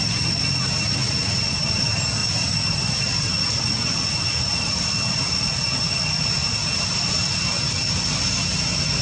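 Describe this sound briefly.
Steady outdoor background noise.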